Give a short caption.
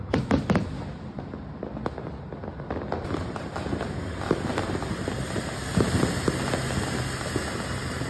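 Fireworks going off.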